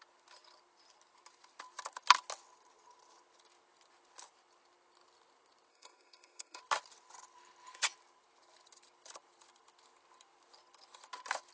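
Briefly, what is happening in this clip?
Wrench clinking against the steel cylinder studs of a Sea-Doo 951 engine as the studs are snugged down: scattered sharp metallic clicks and clinks.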